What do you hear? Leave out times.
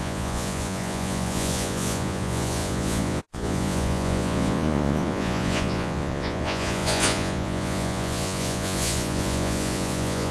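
A vehicle engine idling steadily, its hum held at a few even low tones, with plastic bubble wrap rustling and crinkling as it is handled now and then.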